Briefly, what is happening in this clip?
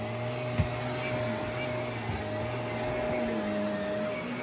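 Upright vacuum cleaner running on carpet with a steady motor whine and scattered small knocks and bumps.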